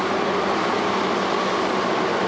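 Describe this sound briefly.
Seibu 10000 series limited express train running through the station without stopping.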